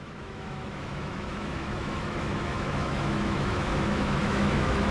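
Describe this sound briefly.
Mercedes W124 300TD's OM603 turbo-diesel straight-six running under load on a chassis dyno, growing steadily louder.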